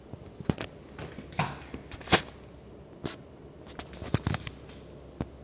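A string of short, sharp clicks and light taps, loudest about two seconds in, over a faint steady high whine.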